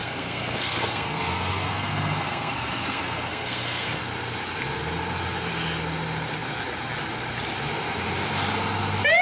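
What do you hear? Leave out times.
Fire trucks' diesel engines running as they pull out of the station.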